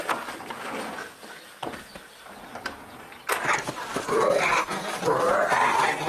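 A sharp knock about halfway through, then a man growling and panting in a zombie impression.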